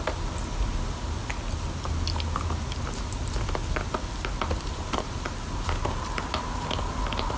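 American Cocker Spaniel gnawing a toy bone: faint, irregular clicks and crunches of teeth working on the bone.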